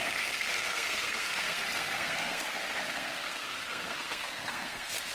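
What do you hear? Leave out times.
Hot oil bubbling and sizzling in an outdoor turkey fryer pot.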